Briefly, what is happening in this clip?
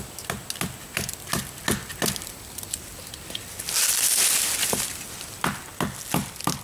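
Dead-stick club knocking on the back of a folding pocket knife's blade, batoning it into a standing tree trunk to cut a felling wedge.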